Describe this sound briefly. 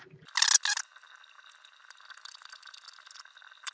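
Small handling noises as a plastic 3D-printed case and its connector are fitted together by hand.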